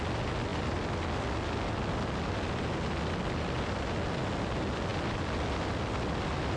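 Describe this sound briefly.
Piper Pawnee towplane's piston engine and propeller running steadily at high power while towing a glider aloft, heard from the cockpit as a loud, unbroken drone.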